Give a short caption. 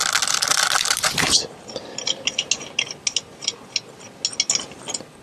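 Hard plastic parts clicking and rattling as a dishwasher heating element's plastic mounting nuts are turned loose and the element and its fittings are handled.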